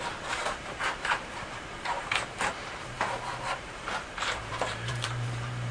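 Moistened cotton swab scrubbing inside a keyboard's space-bar well: faint, irregular scratching and light ticks of the swab against the plastic.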